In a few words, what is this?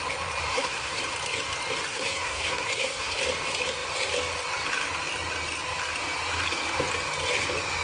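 hand mixer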